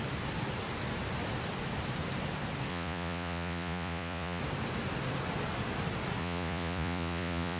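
Heavy rain falling in a steady downpour, an even hiss with no breaks.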